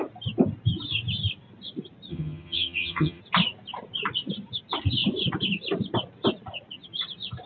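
A flock of young chickens cheeping and chirping, with many short high calls overlapping in quick succession and some softer, lower clucks beneath.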